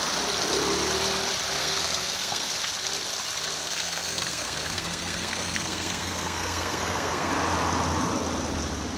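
Water pouring down a chestnut-stump artificial waterfall and splashing steadily into its stone basin, a continuous hissing patter that fades slightly near the end.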